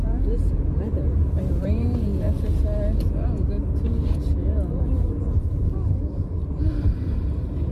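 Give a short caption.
Steady low rumble of a car's engine and road noise heard from inside the cabin while driving, with a voice over it at times.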